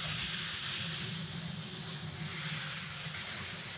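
Steady, loud hiss with a low rumble underneath, from inside a CNC machining centre's enclosure while no cutting is going on, as of air or coolant mist blowing through the machine.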